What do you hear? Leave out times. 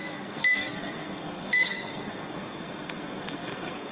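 Industrial handheld laser barcode scanner beeping on each good read.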